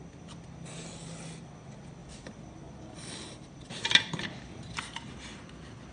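A pen scratching along the edge of a plastic Roll-n-Draw rolling ruler on paper, drawing two short lines. About four seconds in, the ruler is shifted and rolled to a new angle with a quick clatter of plastic clicks, the loudest sound, followed by a couple more clicks about a second later.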